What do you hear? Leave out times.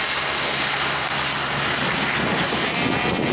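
Traxxas Jato 3.3's small two-stroke nitro engine running at high revs.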